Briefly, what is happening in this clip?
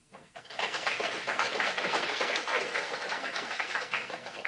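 Audience applauding.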